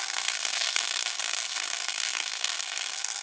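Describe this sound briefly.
Tesla coil firing, its streamers arcing from the toroid.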